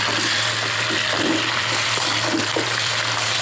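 Sliced onions and ginger-garlic paste frying in hot oil in a wok, a steady sizzle, while a spatula stirs them.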